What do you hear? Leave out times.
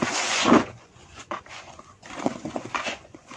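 Dry soil crumbled by hand and poured into a plastic basin.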